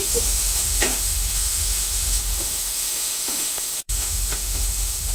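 Onion and spice masala sizzling in oil in a nonstick kadai while a spatula stirs and scrapes it around the pan, a steady sizzle with a few scraping strokes. The sound cuts out for an instant about four seconds in.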